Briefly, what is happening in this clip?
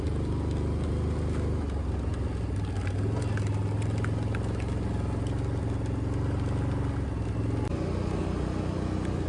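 Quad bike engine running steadily as it drives across a field, its pitch rising and falling with speed. A border collie riding on it snaps its jaws shut now and then, heard as short sharp clicks over the engine.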